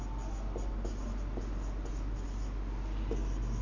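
Marker writing on a whiteboard: a run of short, faint strokes as a word is written out letter by letter.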